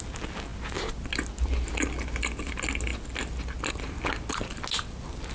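Close-miked biting and chewing of a soft bread bun topped with cream and rice cake and filled with red bean: a stream of small mouth clicks and soft chewing noises, with one sharper click about four and a half seconds in.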